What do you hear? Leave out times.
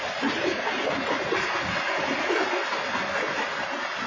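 Freight train cars rolling past at speed: a steady rush of steel wheels on rail, with a few scattered knocks from the cars.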